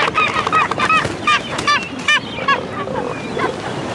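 A bird calling in a quick series of short harsh notes, about three a second, dying away about three seconds in, over a steady background hiss.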